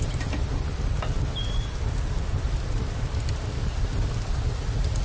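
Open wood fire crackling under cooking pots: scattered sharp pops over a steady hiss and low rumble.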